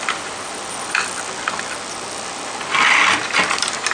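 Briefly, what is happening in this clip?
Light plastic clicks and taps as a Kato HO-scale SD70MAC's plastic body shell is handled and fitted down over its chassis.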